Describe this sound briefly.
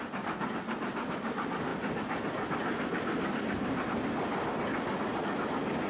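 Passenger coaches of a steam-hauled train rolling past beneath on a steep climb, wheels clicking over the rail joints.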